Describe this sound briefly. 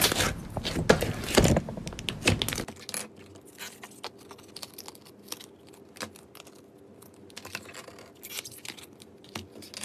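Slime squeezed, poked and stretched by hand, giving rapid sticky pops and crackles.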